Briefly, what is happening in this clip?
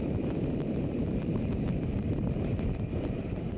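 Motorcycle riding through town heard from a helmet-mounted camera, engine running under wind rush on the microphone.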